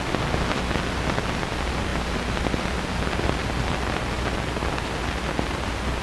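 Steady hiss of a 16mm film soundtrack with a low hum and a few faint scattered clicks.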